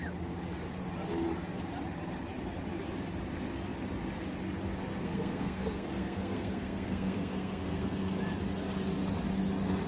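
Steady drone of a motorized watercraft engine running on open water, with water and wind noise, growing louder toward the end.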